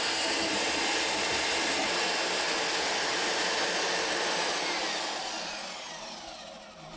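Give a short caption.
Milwaukee Portaband metal-cutting band saw started by a foot switch, spinning up with a short rising whine.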